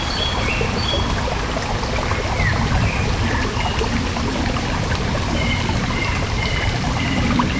Unkel, Landstrasse - kleiner Waldbach, little creek in the wood
07.05.2009 geplätscher eines kleinen waldbaches, vögel, flugzeug, auto / little creek in the wood, birds, a plane, a car
Unkel, Germany, 7 May